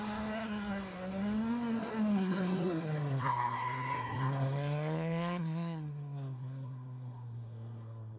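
Rally car engine revving and easing off through the gears as it takes tight bends, its pitch rising and falling. A short high tire squeal comes about three seconds in, and the engine sound fades toward the end.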